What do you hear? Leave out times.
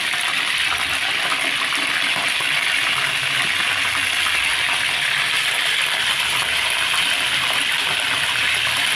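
Wet chicken pieces, simmered beforehand in a turmeric spice broth, sizzling and crackling as they fry in hot oil in a frying pan.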